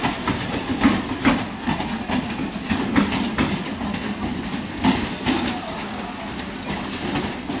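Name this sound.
train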